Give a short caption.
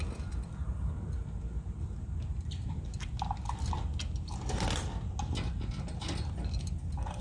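Blue parrotlet bathing in a plastic bath bowl: scattered small splashes and flicks of water and light taps against the bowl, coming irregularly over a steady low hum.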